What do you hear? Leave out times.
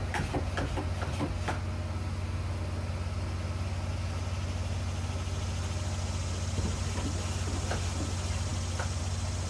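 Gas pressure washer engine running steadily.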